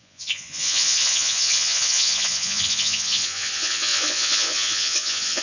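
Onion dropped into hot oil and cumin in a kadhai: a loud frying sizzle starts suddenly just under half a second in and carries on steadily, with light clicks of a metal ladle stirring in the pan.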